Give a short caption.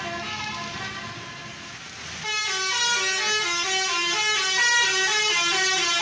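Basuri telolet multi-tone bus horn playing a loud tune of quick, stepping notes.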